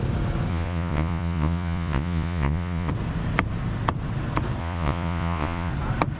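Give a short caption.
Steady low rumble of street traffic.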